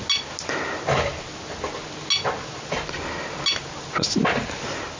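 ToolkitRC M6 battery charger beeping as its menu buttons are pressed: three short, high beeps spaced a second or two apart.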